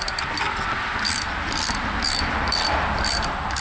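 Hand socket ratchet clicking in short bursts about twice a second as its handle is swung back and forth on a cam gear bolt.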